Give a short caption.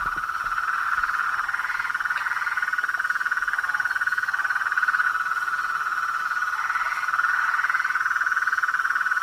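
Frogs calling in a dense, steady chorus at one pitch.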